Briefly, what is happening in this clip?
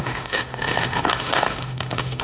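Toy packaging being opened by hand: cardboard and plastic and foil wrappers tearing and crinkling in a dense run of crackles and rustles.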